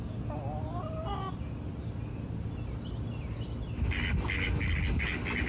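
A backyard hen gives a short wavering call. About four seconds in, the sound switches abruptly to a louder chorus of ducks quacking rapidly, begging for food.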